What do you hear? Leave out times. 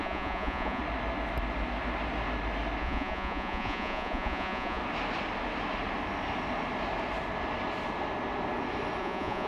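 A diesel locomotive hauling a freight train of tank wagons passes close by at speed.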